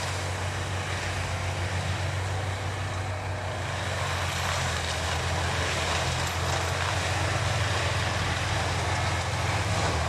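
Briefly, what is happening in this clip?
John Deere 6190R tractor's six-cylinder diesel running steadily under load while its rear FAE hammer flail mulcher shreds brush and woody debris on the ground. A constant low engine hum sits under a dense rushing grind from the rotor.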